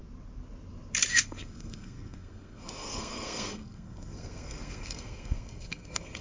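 Handling noise close to a body-worn camera: a sweatshirt sleeve brushes against it in two short bursts, about one and two and a half seconds in. Small scattered clicks follow as a jerkbait's hooks are worked out of a small bass's mouth, over a steady low rumble.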